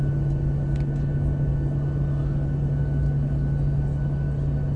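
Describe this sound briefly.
Airliner cabin noise in flight: a steady, unchanging drone of engines and airflow, a deep hum with a few fainter steady tones above it.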